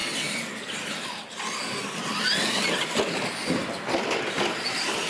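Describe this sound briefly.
Radio-controlled monster trucks racing across a concrete floor: their motors and drivetrains whine, rising in pitch as they are throttled up.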